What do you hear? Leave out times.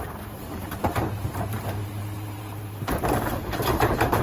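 Mack LR rear-loader garbage truck's diesel engine running steadily while plastic garbage carts are wheeled up and dumped by the rear cart tipper, with repeated clanks and bangs.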